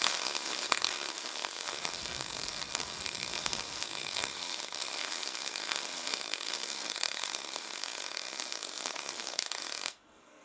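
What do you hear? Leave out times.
MIG welding arc on aluminium sheet, running as a steady hiss.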